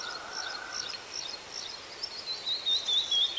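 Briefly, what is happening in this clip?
A bird singing over a steady hiss.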